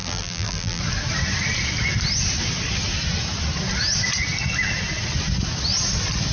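Outdoor ambience: a low gusty rumble, like wind on the microphone, under a short rising high chirp that repeats about every two seconds, with a faint steady high-pitched whine behind it.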